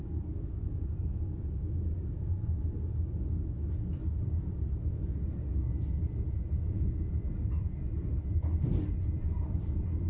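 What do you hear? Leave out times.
NS Stadler FLIRT electric train running along the track, heard from the driver's cab: a steady low rumble.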